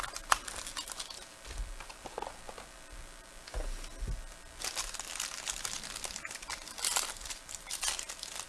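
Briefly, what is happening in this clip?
Silver foil wrapper of a Topps Tier One trading-card pack being crinkled and torn open by hand.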